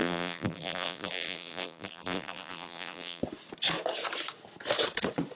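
Cardboard shipping box being opened by hand: packing tape tearing and the cardboard flaps crunching and scraping in irregular bursts.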